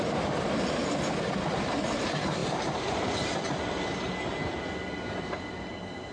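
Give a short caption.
Gatwick Express electric train running through the junction's pointwork, its wheels clattering over the rail joints and points, with a thin, steady high wheel squeal.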